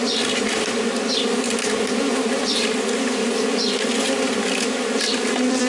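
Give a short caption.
Honeybees buzzing steadily, a low even hum, with scattered small clicks and crinkles from a plastic bottle strip being wound and knotted around a wooden fence rail.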